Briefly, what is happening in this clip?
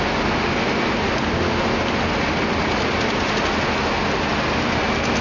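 Aroflex high-speed flatbed label die-cutting machine running steadily: an even mechanical noise.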